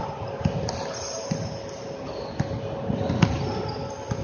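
Basketballs bouncing on a hardwood court: irregular dull thuds, the loudest about three and a half seconds in.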